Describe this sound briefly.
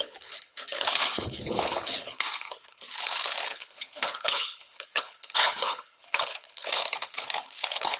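Toy model cars being crushed and ground underfoot on a concrete floor: continuous cracking and crunching of plastic and metal, scraping, and small broken pieces clinking.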